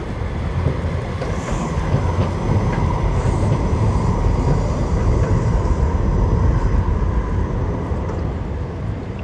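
Train running on the rails: a steady low rumble with faint high squeals in the middle, which holds and then fades away near the end.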